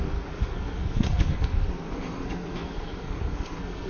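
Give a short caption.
Handling noise from opening a cardboard box and taking out a small Bluetooth speaker.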